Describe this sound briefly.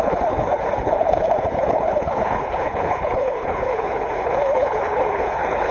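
Tractor diesel engines running hard: a T-150 stuck in soft ground with its wheels slipping.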